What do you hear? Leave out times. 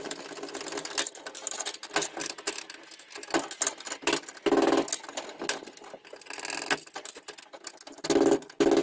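Hand tools working the sheet-metal knockouts out of a solar charge controller's wiring compartment: irregular metallic clicks, taps and clinks.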